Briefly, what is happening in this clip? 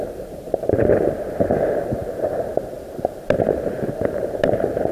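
New Year fireworks going off: a steady crackle and rumble of many fireworks.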